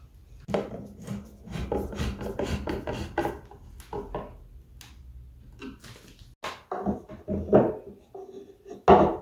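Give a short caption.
Hand screwdriver turning a wood screw in old solid wood: runs of rapid, irregular creaks and clicks as the screw turns.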